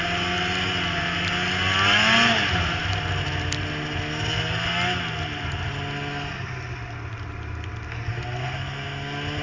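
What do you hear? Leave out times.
Snowmobile engine running on the move, its pitch rising and falling again and again as the throttle is opened and eased, over a steady rushing noise.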